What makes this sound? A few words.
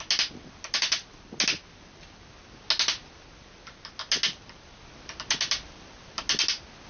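mallet and chisel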